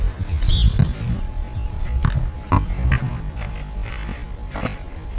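Volleyball struck on the forearms in repeated solo forearm passes: sharp slaps about every one and a half to two seconds, the loudest about a second in, over low wind rumble on the microphone.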